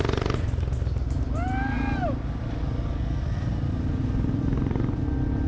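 Yamaha TW200 dual-sport motorcycle's single-cylinder engine running steadily under way. About one and a half seconds in, a short tone rises and then falls in pitch.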